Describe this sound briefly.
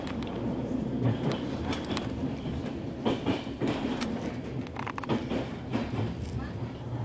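A train running along the rails: a steady low rumble with irregular clicks and clacks of the wheels over the track.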